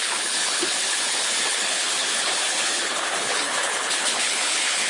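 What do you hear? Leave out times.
Sugar-bag packing line running: the conveyors and bagging machinery make a steady hiss with scattered clicks and knocks, and a faint high tone that comes and goes.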